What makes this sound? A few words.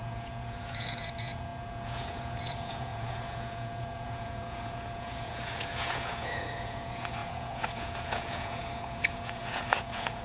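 metal detector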